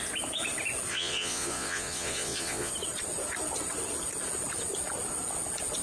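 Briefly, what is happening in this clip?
Forest ambience: a steady, high insect drone.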